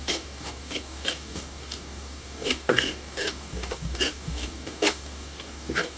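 Small palette knife dabbing and scraping thick paint onto a textured wooden plaque: a string of faint, irregular short taps and scrapes, a little denser in the second half.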